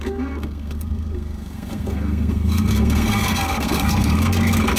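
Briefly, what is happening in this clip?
A car engine running at idle, heard from inside the cabin as a steady low hum.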